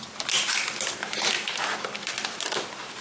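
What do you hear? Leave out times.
Clear plastic pocket pages of a card binder crinkling and rustling as a page is turned and handled.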